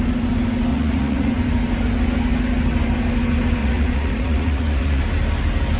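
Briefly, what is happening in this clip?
City street traffic: a steady low rumble of road vehicles.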